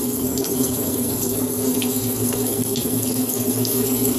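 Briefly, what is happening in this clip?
Kitchen faucet running, its stream splashing over a terracotta clay pan lid and into a stainless steel sink as the lid is rinsed by hand.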